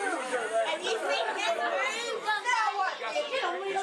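Several people talking over one another: overlapping voices of an audience and performers, no single clear speaker.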